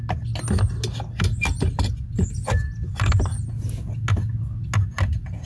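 Irregular light clicks and taps of a hard plastic HVAC blend door actuator and its bracket being handled and fitted against the plastic heater housing, over a faint steady low hum.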